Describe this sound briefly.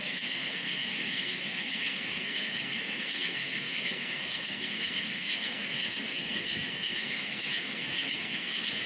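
Night chorus of crickets chirping in a rapid, even pulse.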